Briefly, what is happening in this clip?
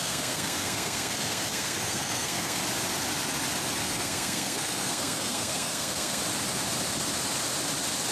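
Large tiered waterfall pouring into a pool.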